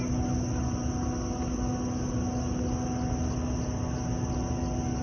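Steady high-pitched insect buzzing with a constant low hum beneath it.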